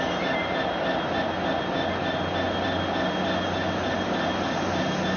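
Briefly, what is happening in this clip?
Class 66 diesel-electric locomotive passing slowly, its EMD two-stroke V12 engine running with a steady low drone over the noise of its wheels on the rails.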